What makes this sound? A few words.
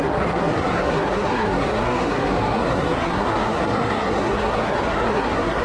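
steam train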